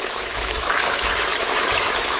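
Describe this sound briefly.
Small masala-coated fish deep-frying in a wok of hot oil, a steady sizzling and bubbling; the fish are still frying and not yet done.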